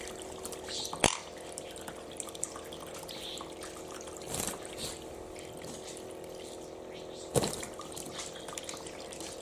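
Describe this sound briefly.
A toy bird-bath fountain running: a thin stream of water pours steadily from its spout into the plastic basin over the steady hum of its small pump. A sun conure bathing in the basin splashes now and then.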